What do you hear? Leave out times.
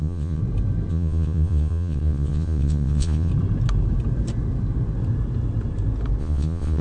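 Road and engine noise inside a moving car's cabin: a steady low rumble with a few scattered small clicks and rattles.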